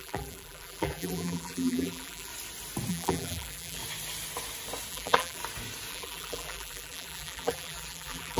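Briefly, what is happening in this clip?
Pieces of raw lamb sizzling as they go into hot oil with fried onions and spices in a stainless steel pot, a steady hiss with several sharp knocks as pieces land and the pot is handled.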